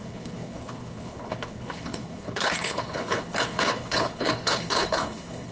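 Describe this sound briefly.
Clicks and knocks of a Zimmer ATS 2000 tourniquet unit's plastic housing being handled and closed up.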